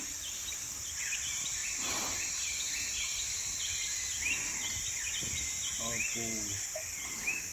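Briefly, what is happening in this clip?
Steady, high-pitched insect drone.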